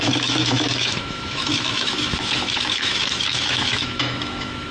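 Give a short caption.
Wire whisk beating crêpe batter in a glass bowl: quick, even strokes with the wires ticking against the glass, in several spells with short pauses between.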